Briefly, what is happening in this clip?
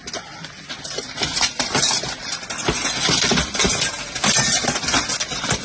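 Armored sword-and-shield sparring.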